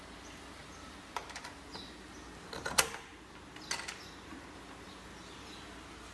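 A few knocks and clicks on a panelled door, in scattered clusters, the loudest sharp one about halfway through, over a steady low hum.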